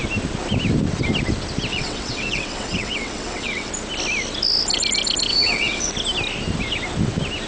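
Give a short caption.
Songbirds chirping and calling throughout.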